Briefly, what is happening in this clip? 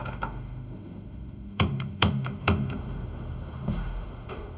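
2004 Otis elevator car: light clicks as a floor button is pressed over a steady low hum.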